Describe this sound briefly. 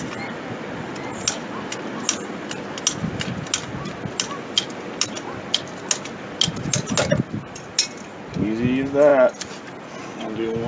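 Ratcheting PVC pipe cutter being squeezed through a PVC pipe.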